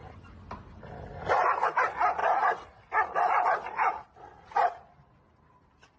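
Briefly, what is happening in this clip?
Two dogs snarling at each other: a low growl builds.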